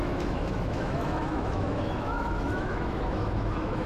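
Indistinct voices of people talking nearby over a steady, loud, noisy rumble of outdoor ambience.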